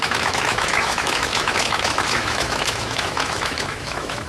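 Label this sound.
applause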